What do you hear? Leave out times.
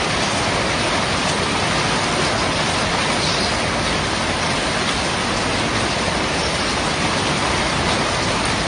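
Steady rain falling on corrugated roof sheets, an even hiss.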